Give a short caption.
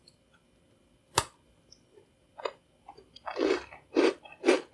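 A person chewing a decorated sugar cookie with icing and sprinkles, heard up close.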